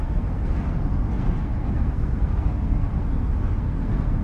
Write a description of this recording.
one minute for this corner - ob železnici 30